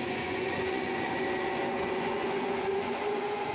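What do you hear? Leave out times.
A regional push-pull electric train of double-deck coaches running past on the near track, wheels rumbling on the rails.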